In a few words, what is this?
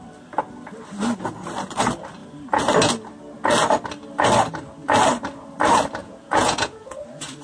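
floor jack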